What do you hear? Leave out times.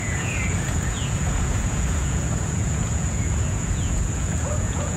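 Evening outdoor ambience: a steady high-pitched insect trill, with scattered short bird chirps and a low background rumble.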